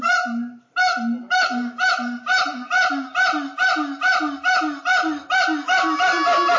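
Gibbons calling: a series of loud hooting notes that speed up as they go. Near the end a second, higher voice joins with a held note that glides down.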